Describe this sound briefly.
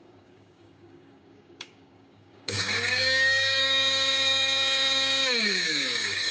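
Electric spice grinder running at full speed, regrinding whole garam masala spices to a fine powder.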